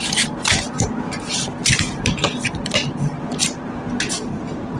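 Tarot cards handled and shuffled by hand: a run of crisp card snaps and short papery rustles, stopping a little after four seconds in.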